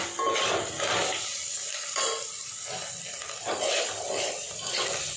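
Metal spoon stirring and scraping masala in an aluminium pot, irregular scrapes and clinks against the pot about once or twice a second, with a sharp clink about two seconds in, over a faint sizzle of frying.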